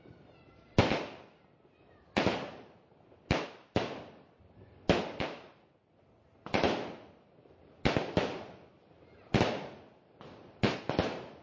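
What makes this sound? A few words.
fireworks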